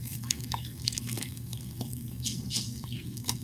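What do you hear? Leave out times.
Old wolf dog chewing and licking raw rabbit, her worn-down teeth working it slowly.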